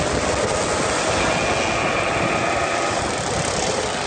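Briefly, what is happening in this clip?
Small motorcycle engines running at riding speed, their pitch slowly rising and falling with the throttle, over a steady rumble of road and wind noise.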